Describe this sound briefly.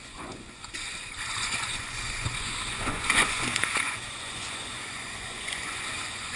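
Wind buffeting an action camera's microphone, mixed with water rushing and splashing against a windsurf board sailing through choppy surf, with occasional knocks.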